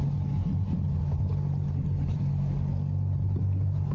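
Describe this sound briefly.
Boat outboard motor running at a steady, unchanging speed, a constant low drone, with water and wind noise.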